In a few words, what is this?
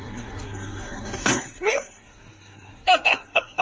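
balloon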